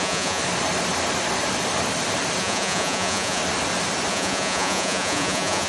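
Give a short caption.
Large bed-type milling machine with a universal swivel head running, giving a steady, even whirring noise that does not change.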